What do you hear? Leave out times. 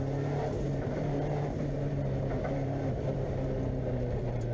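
Opel Ascona race car's engine heard from inside its caged cabin, revving hard with revs falling sharply and climbing back several times as the driver lifts and shifts for the bends of a hillclimb. Tyre squeal comes in as the car drifts.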